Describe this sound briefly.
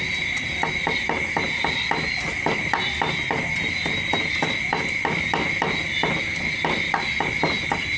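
Kitchen knife cutting tomatoes on a thick wooden chopping block.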